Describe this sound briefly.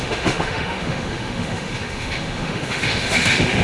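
Passenger train coach running at speed, its wheels clattering over rail joints and points, heard from an open coach doorway.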